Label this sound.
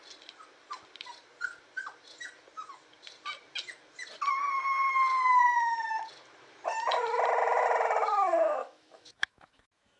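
dog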